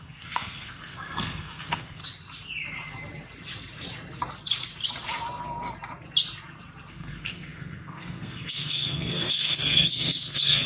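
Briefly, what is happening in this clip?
Newborn long-tailed macaque crying in shrill, high-pitched squeals and squawks.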